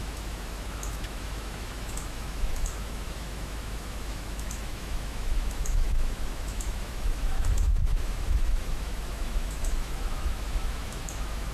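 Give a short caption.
Computer mouse clicks, about ten short, sharp ticks spread unevenly, over a low background rumble.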